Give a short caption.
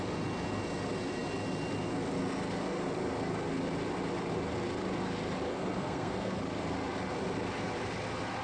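Eurocopter EC135 air-ambulance helicopter lifting off and departing: steady turbine whine and rotor noise.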